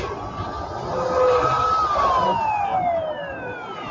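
Emergency-vehicle siren in the drama's soundtrack: one slow wail that climbs a little, peaks about halfway, then falls steadily in pitch. It sounds over a steady rumble of vehicles.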